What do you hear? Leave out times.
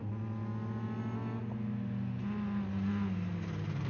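Rally car engines revving hard, the pitch climbing and dropping with throttle and gear changes as the cars pass.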